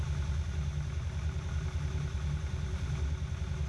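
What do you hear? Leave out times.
Aerocruiser float plane's engine droning steadily in the cabin through the descent and landing on the lake.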